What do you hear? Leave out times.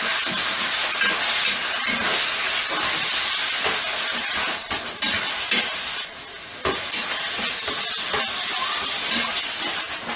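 Diced chicken frying and sizzling in a frying pan while it is stirred.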